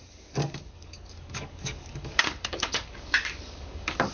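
Irregular small metallic clicks and clinks as a concealed cabinet hinge's mounting plate and its screws are pulled off and handled.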